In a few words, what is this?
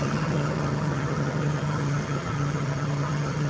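jet engine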